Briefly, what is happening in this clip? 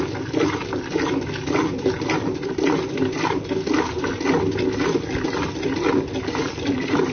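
A cow being milked by hand.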